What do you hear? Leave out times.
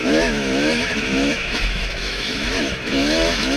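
Yamaha dirt bike engine racing under the rider, its pitch surging up and down in quick waves as the throttle is worked through the turns.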